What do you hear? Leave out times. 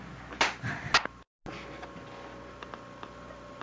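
Camcorder handling noise: a few scattered knocks and bumps.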